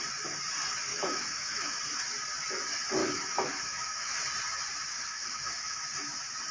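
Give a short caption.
Chopped onions sizzling in hot oil in a metal kadai, with a steady hiss.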